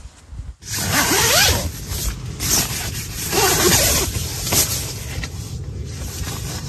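Door zip of a Trekmates Squall hooped bivvy being pulled in several separate strokes as the door panel is opened, with the nylon fabric rustling.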